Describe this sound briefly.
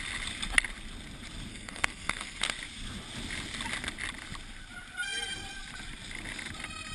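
Downhill mountain bike ridden fast down a dry grass and dirt track, heard from a camera on the bike: continuous tyre noise over the ground, rattling of the bike and wind on the microphone, with the rider breathing hard.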